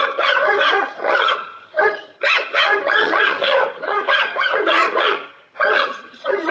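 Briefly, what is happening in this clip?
Dog barking in rapid, nearly unbroken volleys, with a few short pauses.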